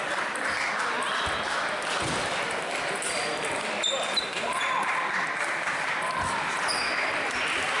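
Table tennis rally: the celluloid ball ticking off rackets and the table, over a steady babble of voices in a reverberant sports hall.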